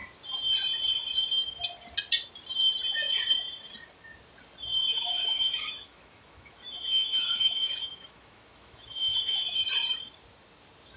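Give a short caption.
Heavy lathe cutting a large steel shaft.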